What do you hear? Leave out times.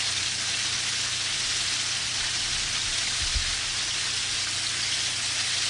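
Battered chicken pakoda pieces deep-frying in oil over a medium flame, with a steady sizzle as they brown.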